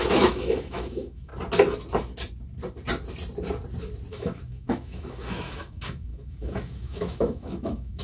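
Cardboard box of a monitor being handled: irregular scraping, rustling and light knocks.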